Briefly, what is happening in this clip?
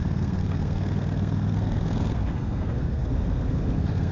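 Yamaha XVS1300CU Stryker's V-twin engine running steadily while the motorcycle is ridden along an open road, with wind noise over the camera.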